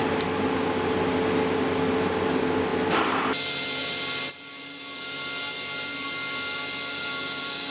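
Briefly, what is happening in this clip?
Kitamura Mycenter HX250G horizontal machining center milling a metal workpiece.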